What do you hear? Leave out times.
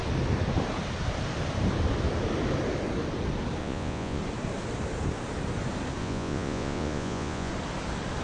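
Wind buffeting a GoPro's microphone over a steady rushing noise, swelling into heavier low rumbles a few times.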